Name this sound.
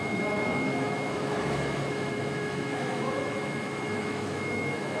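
workshop machinery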